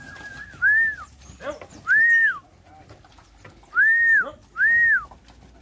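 A person whistling to drive cattle: a loose series of about six short, clear whistles, each rising and falling in pitch over about half a second, with one flatter, longer whistle near the start.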